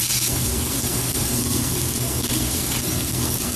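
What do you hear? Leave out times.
A strip of ribeye crown steak sizzling on a hot teppanyaki steel griddle.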